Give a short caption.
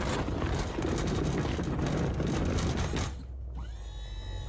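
Snow plow work with a 16 ft Sno-Power plow.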